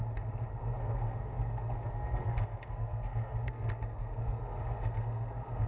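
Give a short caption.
Steady low rumble of wind and road vibration on a handlebar-mounted action camera on a moving bicycle, with scattered short knocks.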